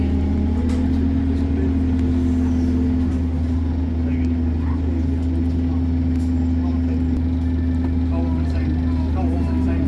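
Steady drone of an Alexander Dennis Enviro200 MMC single-deck bus heard from inside the saloon, a constant low hum holding one pitch throughout.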